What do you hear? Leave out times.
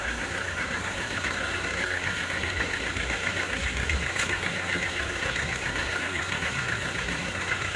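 Homemade sawmill's engine running steadily at idle.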